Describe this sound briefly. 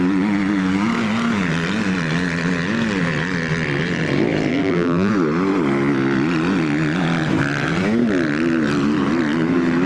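Several motocross bikes racing on a dirt track, their engines revving up and down repeatedly through the gears as they pass.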